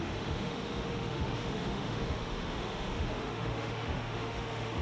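A boat under way: a steady engine hum over the rush of water along the hull, with wind buffeting at the low end.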